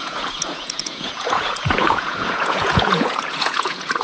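Water splashing and gurgling in a shallow stream, with a few irregular knocks and rustles.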